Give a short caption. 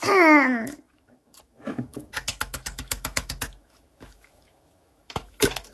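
An acted sneeze, a drawn-out "eh... eh... achoo" in a falling voice.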